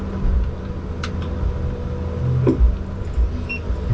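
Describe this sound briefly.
Komatsu 901 forestry harvester heard from inside its cab: the diesel engine runs steadily under load with a constant hydraulic whine, broken by scattered sharp knocks as the C93 harvester head grips and works the trees.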